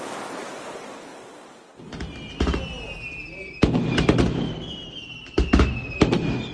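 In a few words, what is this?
fireworks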